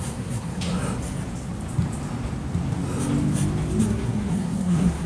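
Pencil scratching on paper in short, quick strokes, faint, with a faint low hum in the second half.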